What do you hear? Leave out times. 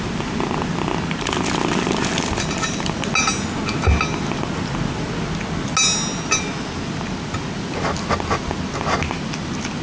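Ginger kitten eating from a stainless steel bowl: soft licking and chewing with small clicks of teeth and tongue on the metal.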